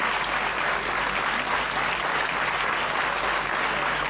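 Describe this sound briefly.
Audience applauding at length.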